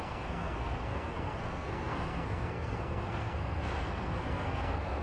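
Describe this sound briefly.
Train running through a railway station: a steady low rumble that grows slightly louder.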